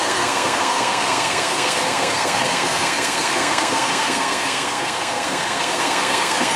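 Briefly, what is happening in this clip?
Express passenger train running at high speed, about 135 km/h, heard from an open coach doorway: a loud, steady rush of wind and wheels on rail.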